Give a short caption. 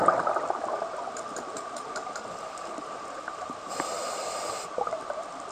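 Scuba diver breathing through a regulator underwater.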